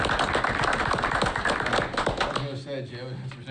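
A room of people applauding, many hands clapping together. The clapping dies away about two-thirds of the way through, giving way to talk and a laugh.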